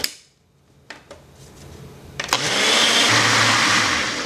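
Nutri Ninja blender blending coconut milk in its single-serve cup. A sharp click comes about two and a half seconds in as the cup seats on the base, then the motor runs loud with a low hum for about a second and a half and starts to die down near the end.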